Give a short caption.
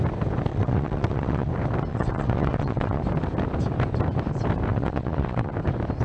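Steady wind buffeting on a helmet-mounted action camera's microphone while riding a SYM Maxsym TL 508 scooter at a constant speed, with a low drone from the ride underneath.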